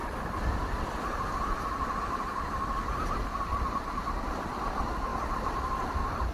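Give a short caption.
RC rock crawler's electric drive motor whining under throttle as it climbs, the pitch wavering.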